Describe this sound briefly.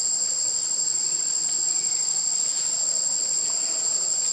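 Steady, high-pitched insect chorus holding two pitches without a break, with faint scattered clicks underneath.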